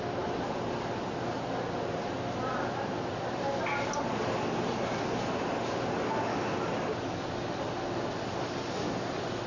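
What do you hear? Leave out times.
Kitchen ambience: indistinct background voices over a steady hiss of running tap water, with a few sharp clicks and knocks.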